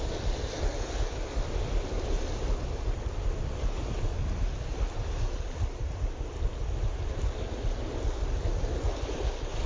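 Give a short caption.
Heavy wind rumble on the microphone over a steady wash of surf breaking on the reef shore.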